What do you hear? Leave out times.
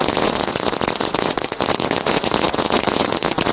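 Fantasy Reality 500 g fireworks fountain burning.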